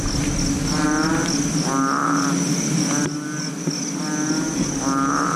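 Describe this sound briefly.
Frogs calling at night.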